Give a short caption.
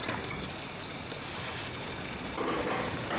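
Paintbrush clinking and scraping against a cup.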